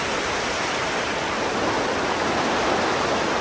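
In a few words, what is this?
hiss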